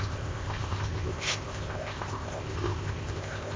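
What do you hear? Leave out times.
Reef aquarium water circulating: a steady trickle of flowing water over a constant low pump hum, with a few faint clicks and small splashes from the hands and toothbrush working in the tank.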